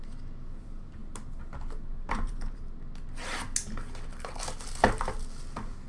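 Trading cards and a cardboard card box being handled: irregular rustling and sliding scrapes, with a sharp knock about five seconds in.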